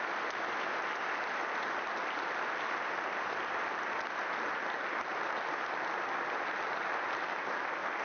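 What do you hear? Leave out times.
Congregation applauding steadily: dense, continuous clapping from many people.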